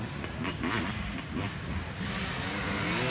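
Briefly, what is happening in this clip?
Off-road dirt bike engines revving hard as riders pass one after another on a dirt trail, the pitch climbing and dropping with each burst of throttle, several times over.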